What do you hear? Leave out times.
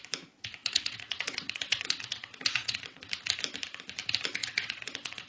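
Fast touch-typing on mechanical keyboards, a Zoom TKL among them.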